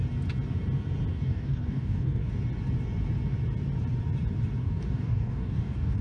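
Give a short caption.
Cabin of an MD-88 rolling on the ground: a loud, steady low rumble of the wheels and its two tail-mounted Pratt & Whitney JT8D turbofans.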